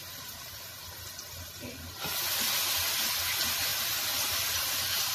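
Potato, brinjal and tomato pieces frying in oil in an aluminium pot, a steady sizzle that jumps louder about two seconds in as a metal ladle stirs them.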